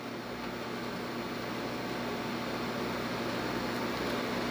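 Steady rushing noise with a faint low hum from the cooktop, where a large pot is heating, slowly growing louder; a small clink near the end.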